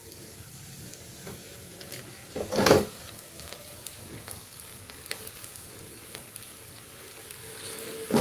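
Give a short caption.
Molten aluminum poured into a termite colony, sizzling and hissing as it fills the tunnels.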